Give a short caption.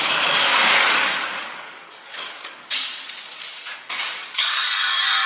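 Telehandler's diesel engine running.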